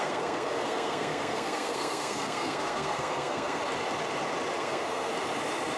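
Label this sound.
train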